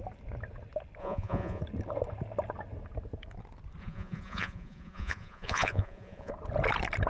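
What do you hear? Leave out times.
Underwater camera audio of water gurgling and sloshing around the housing as a spearfisher swims, broken by irregular sharp clicks and knocks.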